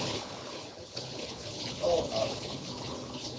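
Water running from a handheld shower head and splashing steadily into a bathtub.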